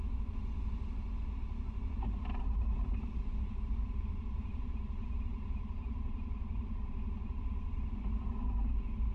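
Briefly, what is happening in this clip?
Side-by-side UTV engine running steadily at low speed through shallow floodwater and mud, heard from on board.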